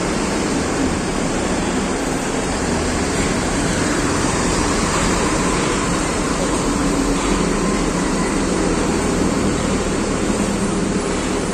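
Diesel engine of a front-engined Mercedes-Benz 1623 coach running steadily at low speed as the bus pulls in, a constant engine hum under a wash of noise.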